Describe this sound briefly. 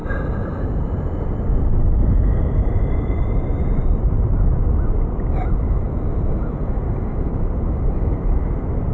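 Can of computer duster held upside down, spraying liquid difluoroethane into a test tube.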